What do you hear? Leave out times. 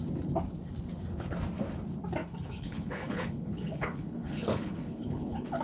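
Chickens clucking in short, scattered calls, broken by a few sharp knocks.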